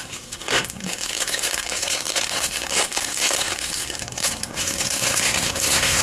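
Product packaging being handled and crinkled during unboxing, with a sharp click about half a second in and then a run of crackly rustling.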